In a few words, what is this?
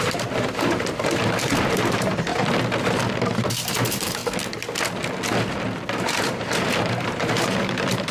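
plastic bottles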